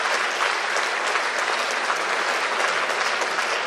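Audience applauding in a concert hall: dense, steady clapping from many people.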